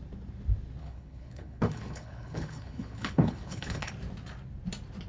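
A suitcase being handled on a bed: a soft thump about a second in, then a run of small clicks and rattles from its zipper pulls and fittings.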